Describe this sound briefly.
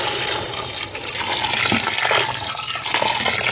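A ladle knocking and scraping in a steel cooking pot of stew over a wood fire, with the food sizzling.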